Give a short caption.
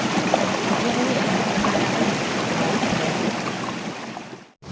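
Small rocky stream rushing and burbling steadily over stones.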